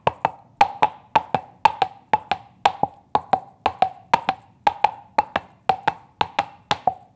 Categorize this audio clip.
Sound effects > Animals